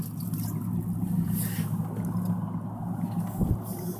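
Small fishing boat's engine running steadily at a low idle, with a dull thump shortly before the end.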